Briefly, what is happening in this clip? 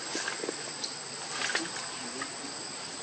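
Steady high-pitched insect drone with faint scattered ticks and rustles.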